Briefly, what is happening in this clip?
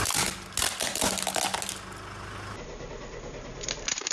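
Car engine idling with a steady low hum while its tyre rolls over and crushes small objects. Glass-like Christmas baubles crack and shatter, and plastic pieces crunch and snap in a series of sharp cracks.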